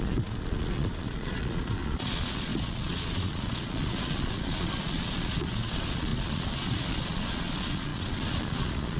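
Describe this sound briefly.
Hurricane wind and heavy rain: a loud, steady rush of driving rain over a low rumble of wind on the microphone.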